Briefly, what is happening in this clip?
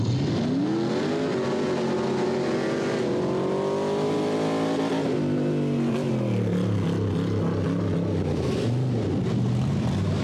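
Rock bouncer buggy's engine revving hard.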